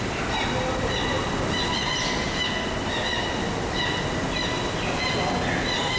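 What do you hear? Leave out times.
Many birds chattering and chirping in an indoor rainforest aviary: dense, overlapping shrill calls over a steady background hiss.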